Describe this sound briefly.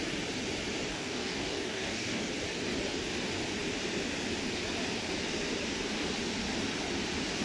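Steady rush of a fast river running and splashing over rocks.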